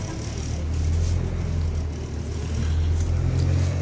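Diesel passenger train's engine running under way, heard inside the car as a steady low drone that swells about a second in and again near the end, over the rumble of the moving car.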